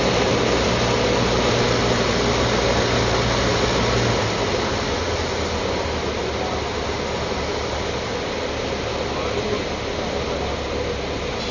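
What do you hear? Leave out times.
Cessna 152's four-cylinder Lycoming engine and propeller heard inside the cockpit, running steadily.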